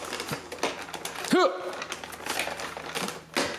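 Irregular plastic clicks and knocks of hands fitting batteries and the battery cover into a motorised Nerf Rival blaster, with a short voiced 'hm' a little before halfway.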